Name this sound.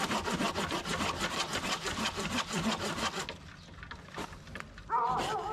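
pruning saw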